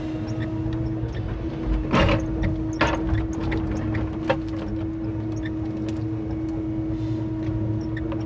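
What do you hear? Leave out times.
Hydraulic loader crane on a timber truck working a grapple over a log load: a steady hydraulic hum, with knocks and clunks of logs being set down, several times.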